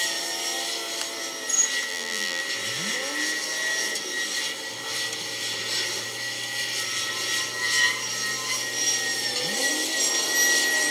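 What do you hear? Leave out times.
Heavy diesel machinery working: the engines of a gut ship's grab crane and wheel loaders run and rev.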